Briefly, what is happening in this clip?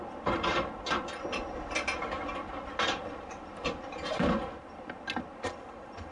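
Scattered clicks, knocks and clatters of camp cooking gear being handled as a two-burner camp stove and a frying pan are set out on a car's tailgate.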